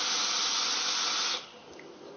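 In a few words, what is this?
e-cigarette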